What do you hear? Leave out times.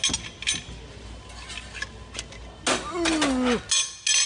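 Steel wrenches clinking against each other and their display hooks as they are knocked and handled, several sharp clinks.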